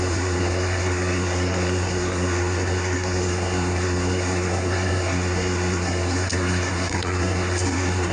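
Steady low drone of a parked semi truck idling, heard from inside its cab. A few light clicks come about six and a half seconds in.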